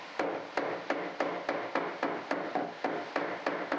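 Rapid, even knocks on a mold box, about three a second, as it is jarred to settle the freshly poured casting mix so that it sets smooth against the mold.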